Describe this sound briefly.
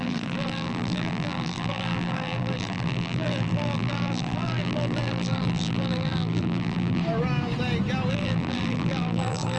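Several banger-racing cars racing together, their engines revving hard and unevenly, with frequent bangs of cars hitting each other, and voices in the background.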